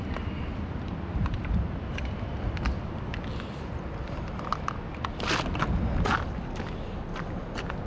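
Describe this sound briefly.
Footsteps on a gravelly, muddy creek bank: a string of irregular crunches and clicks.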